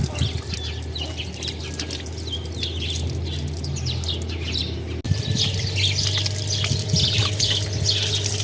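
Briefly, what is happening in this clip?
Small birds chirping over and over, with water from an outdoor tap running and splashing over hands being washed.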